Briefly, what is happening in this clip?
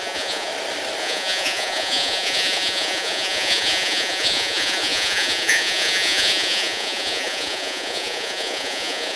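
Shower spray running steadily onto a dog and the tiled floor, a constant hiss with a few small splashes.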